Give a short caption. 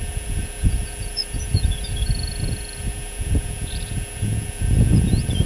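Wind buffeting an outdoor microphone in irregular low rumbling gusts.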